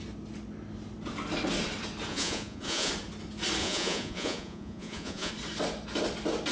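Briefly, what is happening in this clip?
Kitchen utensils and dishes clattering as a spatula and plate are gathered.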